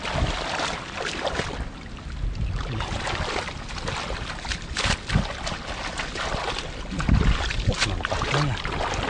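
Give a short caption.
Muddy water sloshing and splashing in irregular bursts, with a low, uneven rumble of wind on the microphone.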